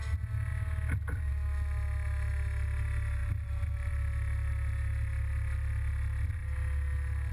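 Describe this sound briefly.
Fire engine's mechanical siren winding down, one pitched whine falling slowly and steadily, over the heavy low rumble of the truck's idling diesel engine.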